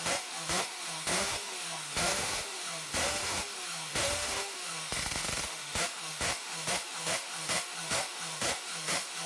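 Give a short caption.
Yamaha F1ZR underbone's 116 cc two-stroke race engine being revved.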